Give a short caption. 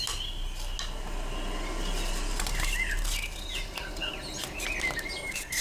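Small birds chirping and trilling again and again, with the crackle and scattered sharp clicks of origami paper being creased and folded by hand.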